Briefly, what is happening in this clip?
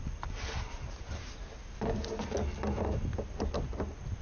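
Slip-joint pliers working a fitting on a plastic rain barrel.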